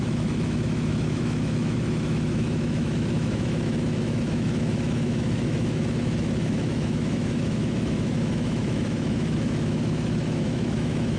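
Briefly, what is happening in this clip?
Seaplane's propeller engine in steady cruise, heard from inside the cabin: an unchanging low drone over a wash of hiss.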